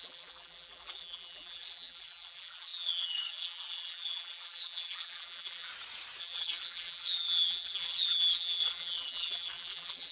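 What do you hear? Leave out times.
Nature ambience in three sections that cut abruptly.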